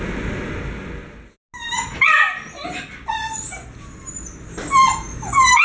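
A miniature schnauzer whines and yips in a run of short, high-pitched cries, excited while waiting for its food. Before the cries, a steady background hiss cuts off about one and a half seconds in.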